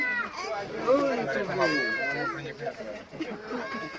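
Lively, overlapping chatter of zoo visitors, children among them, with high-pitched excited squeals near the start and around the middle.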